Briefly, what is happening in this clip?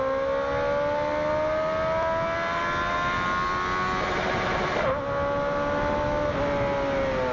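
Suzuki Hayabusa's inline-four engine through a loud aftermarket full-system exhaust, pulling steadily in gear over wind rush.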